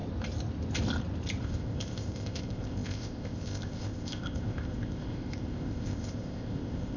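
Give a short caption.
Hand-eating sounds: scattered wet clicks and smacks from chewing and from fingers mixing rice with dal on a plate.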